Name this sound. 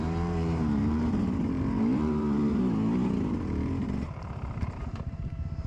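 dirt bike engine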